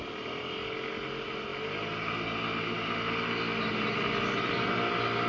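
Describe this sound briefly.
A Honda Ruckus scooter's small engine pulling away from a stop.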